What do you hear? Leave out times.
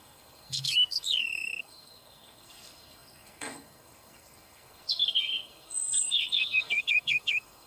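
Songbirds singing in repeated phrases of chirps, short whistles and quick trills, with pauses between the phrases.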